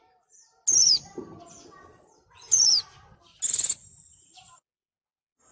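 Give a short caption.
White-eye (pleci) in breeding condition calling.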